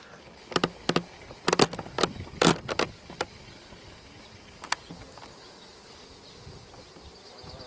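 Honeybees of a newly hived swarm buzzing at the hive entrance. A run of short, sharp knocks close to the microphone comes in the first three and a half seconds, with one more about five seconds in.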